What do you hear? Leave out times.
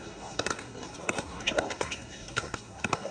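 Pickleball paddles striking the plastic ball: sharp pops at irregular spacing through a rally, with distant voices behind them.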